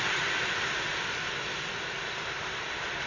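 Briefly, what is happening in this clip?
A passenger train running past and away, a steady rushing noise that slowly fades as it recedes.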